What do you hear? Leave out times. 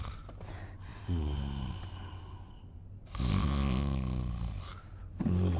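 A person snoring, with several long, drawn-out rattling snores following one another in a steady rhythm.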